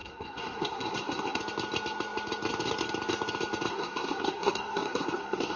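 Hot-air popcorn popper running: the steady whine of its fan motor, with a dense, rapid clicking of kernels in the chamber.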